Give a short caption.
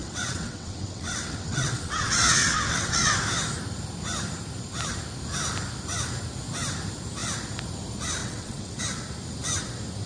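Birds giving harsh, repeated alarm calls, the mobbing racket set off by a black bear in their tree.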